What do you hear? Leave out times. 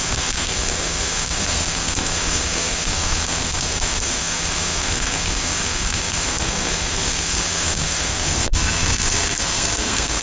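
Steady hiss of water running at a beaver dam, with a few scattered sharp clicks.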